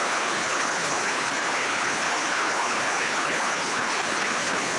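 Congregation applauding, a dense, steady round of hand clapping.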